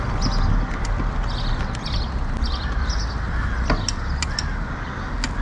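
Birds calling in short repeated calls over a steady low rumble, with scattered light rattling clicks.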